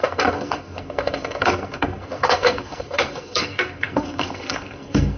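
Lumps of jaggery dropped one by one into an aluminium saucepan, knocking and clattering irregularly against the metal. There is a heavier thump near the end.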